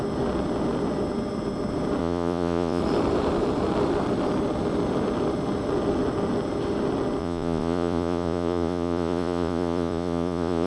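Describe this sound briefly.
Twin propeller motors of a scratch-built model plane running steadily in flight, heard from the onboard camera as a constant drone with a steady hum under a heavy rush of airflow.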